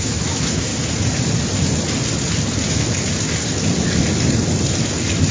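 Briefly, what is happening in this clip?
Thunderstorm: steady heavy rain hissing throughout.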